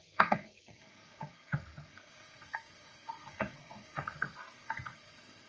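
Computer keyboard and mouse clicks while code is edited: two sharp clicks at the start, then a run of softer keystroke taps.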